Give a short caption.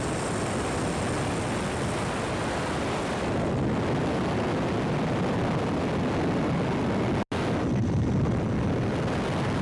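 Mil Mi-8 helicopter in flight, heard from inside the cabin: the loud, steady noise of its twin turboshaft engines and main rotor.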